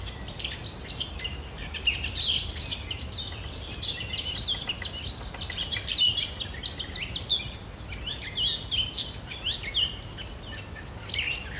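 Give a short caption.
Many birds chirping and twittering continuously, their short calls overlapping.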